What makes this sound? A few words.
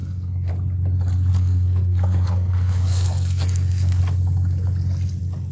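water splashing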